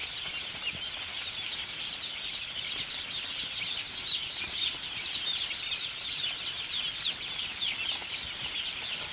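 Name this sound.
chicks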